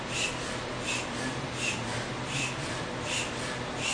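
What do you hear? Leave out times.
Foot-operated bellows air pump being stepped on steadily, puffing air through its hose to inflate a ball.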